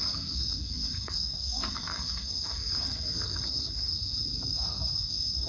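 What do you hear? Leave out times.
Crickets trilling in a steady, high-pitched night chorus over a low rumble, with a few sharp clicks.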